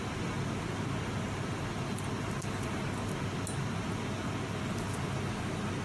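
Steady low room noise, with a few faint, sharp metal ticks as the jaws of side-cutting pliers are set against a gold finger ring before the cut.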